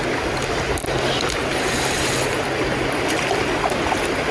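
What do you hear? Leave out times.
Shallow, stony creek running steadily over its rocky bed.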